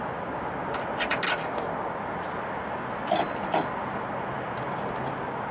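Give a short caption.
Metal clinking and rattling from a running-board support bracket and its bolt hardware being hooked on and handled under the truck.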